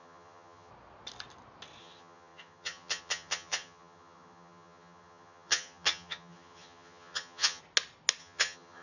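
Small hammer tapping the blade of a Japanese kanna (plane) in its wooden block to set the blade, giving short, sharp metallic taps in three quick runs of about five, three and five strikes.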